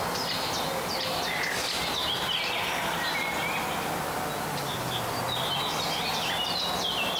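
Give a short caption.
Outdoor woodland ambience: several small birds chirping and twittering in repeated short phrases over a steady background hiss.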